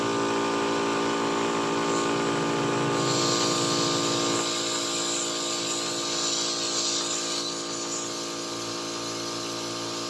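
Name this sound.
air compressor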